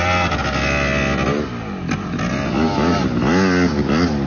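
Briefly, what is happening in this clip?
Small two-stroke engine of a Polaris Predator 90 youth ATV being ridden, its revs rising and falling over and over as the throttle is blipped.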